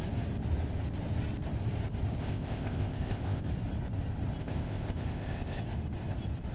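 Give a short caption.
Freight train rolling past: a steady low rumble with faint, irregular clicks.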